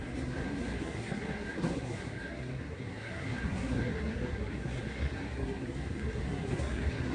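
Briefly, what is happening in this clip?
Intermodal container freight train passing close by at speed: a steady, heavy rumble of wagon wheels on the rails, with a few sharp clacks. A thin, high whine comes and goes over it.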